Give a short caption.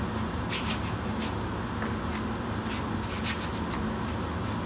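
Wooden animal puzzle pieces being handled and fitted into a wooden peg-puzzle board on a plastic table: scattered light clicks and rubbing.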